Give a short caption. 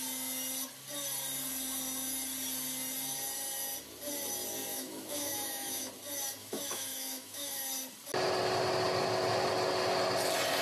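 Woodworking tools at work on wood.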